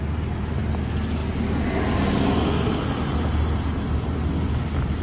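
Car cabin noise heard from behind the windshield: a steady low engine and road hum, swelling for a second or two near the middle as traffic moves.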